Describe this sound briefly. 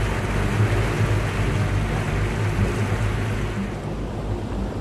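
Twin Honda 150 four-stroke outboard motors running at speed, a steady engine drone with water rushing past the hull and wind buffeting the microphone. The sound jumps abruptly in level a few times.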